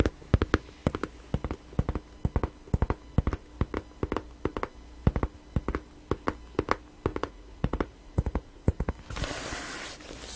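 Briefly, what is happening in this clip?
Fingernails tapping and scratching on a red hard case.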